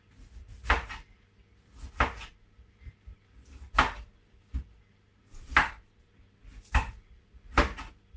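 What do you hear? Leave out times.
A kitchen knife chopping a raw yam on a wooden chopping board.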